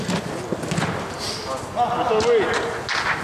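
A football being kicked and dribbled on artificial turf, with several short sharp thuds of ball touches and running feet, and a brief shout from a player a little past halfway.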